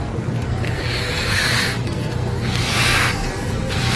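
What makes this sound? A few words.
pet brush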